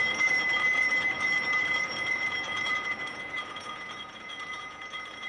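Machine-shop machinery running, a steady high ringing whine of several pitches over a dense mechanical hum, easing off a little in its second half.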